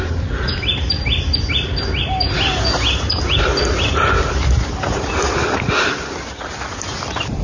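A bird calling a run of about nine short, high, falling notes, two or three a second, over a low rumbling background noise.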